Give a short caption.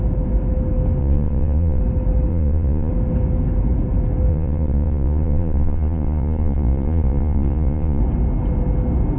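Jet airliner cabin noise during the descent to land: a steady rumble of engines and rushing air, with a steady hum and a fainter high whine on top.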